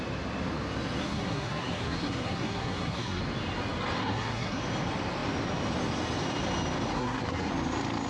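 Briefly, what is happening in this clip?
Steady, distant din of city road traffic heard from high above.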